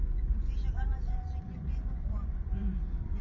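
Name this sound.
car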